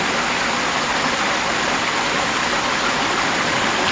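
A steady, even hiss that stays the same throughout, with no distinct events.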